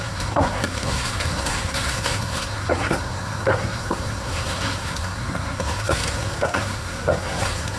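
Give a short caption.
Chef's knife chopping through cooked meat onto a wooden cutting board.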